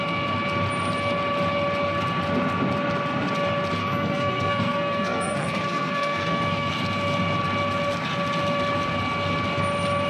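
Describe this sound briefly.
Double-shaft wood shredder running loaded, its shafts chewing through leafy green branches: a steady mechanical din with a constant whine over crunching and clattering.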